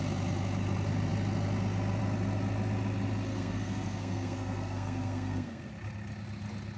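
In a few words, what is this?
engine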